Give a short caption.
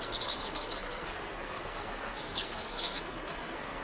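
Small birds chirping in quick high trills over a steady rushing background noise.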